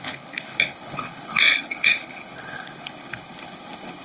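Knife and fork tapping and clinking against a ceramic plate while cutting food: a few light ticks, then two sharper clinks about a second and a half and two seconds in.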